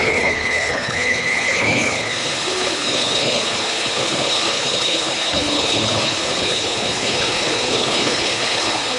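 Electric hand mixer beating room-temperature butter until fluffy: a steady motor whine.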